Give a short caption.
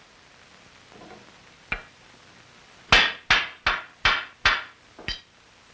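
Wood chisel being driven into a curly maple rifle stock by hammer blows, cutting the inlet for the breech plug: a single knock.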